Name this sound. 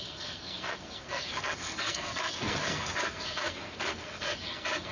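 dog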